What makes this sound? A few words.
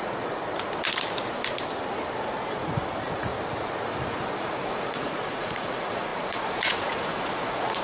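tree roots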